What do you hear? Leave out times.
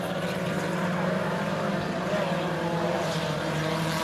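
A pack of U-car class dirt-track race cars running heat laps, several engines at speed at once, their overlapping pitches rising and falling continuously.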